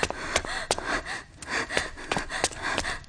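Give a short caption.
A woman panting and gasping hard as she runs, with quick, uneven footfalls on a hard floor.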